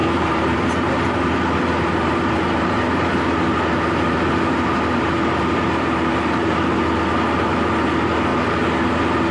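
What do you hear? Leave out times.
Single-engine light aircraft's piston engine and propeller running steadily in flight, heard from inside the cockpit.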